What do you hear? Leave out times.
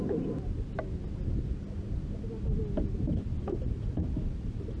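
Low steady rumble of water and air around an anchored fishing boat.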